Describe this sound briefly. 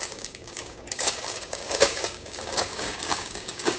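Packaging crinkling as it is opened by hand: an irregular run of crackles and rustles.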